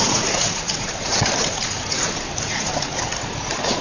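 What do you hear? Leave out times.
Dry grass and weed stems rustling and crackling against a phone pushed in among them.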